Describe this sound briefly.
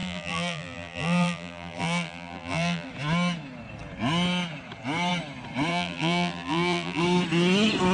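Losi MTXL RC monster truck's small two-stroke petrol engine, buzzing steadily at low throttle between repeated short bursts of revving that rise and fall in pitch, with a few longer, bigger revs as the truck is driven hard.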